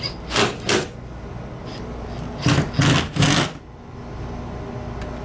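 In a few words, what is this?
impact driver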